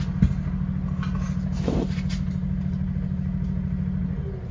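An engine running steadily with a low, even hum, easing off slightly near the end. There is a sharp knock about half a second in and a short rustling burst about two seconds in.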